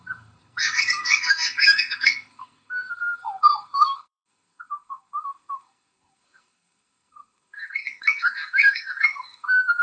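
A songbird singing: two rich warbling phrases several seconds apart, each followed by a few clear whistled notes.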